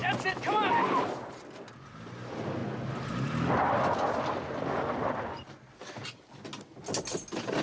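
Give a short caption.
Pickup truck engine revving with its wheels spinning as it is rocked to get free, together with a man's grunts of effort as he pushes.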